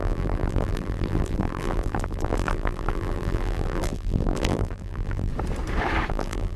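Trek Farley EX 8 fat bike riding fast down a bumpy dirt trail: steady tyre rumble and wind buffeting the microphone, with frequent clicks and rattles from the bike over the bumps.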